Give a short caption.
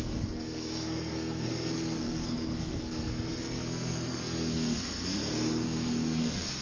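Jet ski engine running at high revs at a steady pitch.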